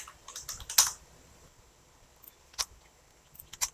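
Computer keyboard typing: a quick run of keystrokes in the first second, then a few single clicks spaced out over the rest.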